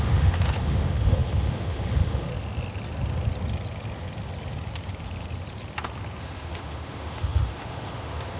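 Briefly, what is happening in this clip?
Bicycle riding.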